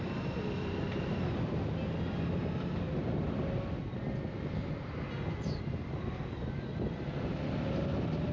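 Honda Gold Wing's flat-six engine running steadily while riding, under wind and tyre noise at the microphone; a faint tone rises slowly near the end.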